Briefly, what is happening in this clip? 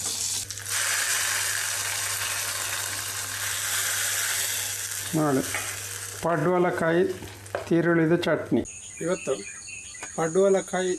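Green chillies sizzling as they fry in hot oil in a pan, being stirred.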